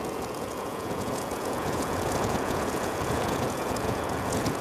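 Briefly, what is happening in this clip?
Steady rushing wind and road noise on the microphone of a moving bicycle.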